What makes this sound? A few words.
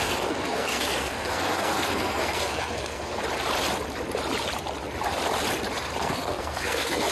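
wading footsteps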